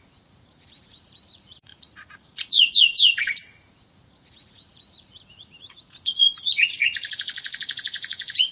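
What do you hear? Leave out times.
A songbird singing.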